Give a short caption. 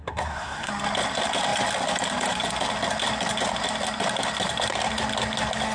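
Choken Bako coin-eating dog piggy bank running its small battery-powered motor and plastic gears: a fast mechanical rattle with a steady hum as the dog's head bobs down to 'eat' a coin.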